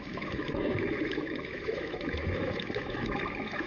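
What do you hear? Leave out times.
Muffled underwater water noise picked up by a submerged camera: a continuous gurgling wash of moving sea water with scattered small clicks.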